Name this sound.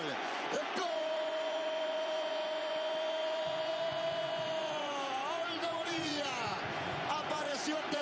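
commentator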